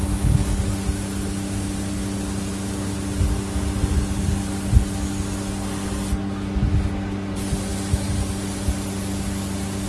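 Airbrush spraying thinned acrylic paint: a steady hiss of air and paint that stops for about a second some six and a half seconds in, then resumes. A steady low hum runs underneath.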